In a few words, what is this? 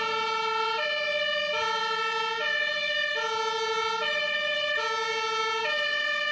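siren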